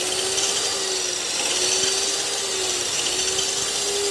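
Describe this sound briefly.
Chop saw's electric motor and abrasive cut-off wheel running free at speed, a steady loud whir with a faint wavering hum beneath it. The saw is being test-run after a current-leakage repair, to check by touch that its body no longer gives a shock.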